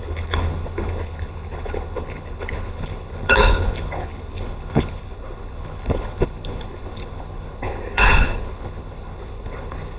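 Metal spoon striking and scraping a ceramic bowl twice, about 3.5 s and 8 s in, each strike ringing briefly. Soft, faint chewing and mouth sounds of eating macaroni and cheese come between.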